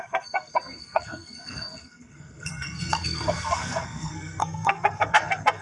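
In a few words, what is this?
rooster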